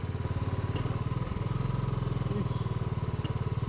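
Royal Enfield single-cylinder motorcycle engine running steadily under way, with a light click about a second in and again near the end. The bike's chain sprocket is worn, with broken teeth, and the rider says the chain slips and can't pull on climbs.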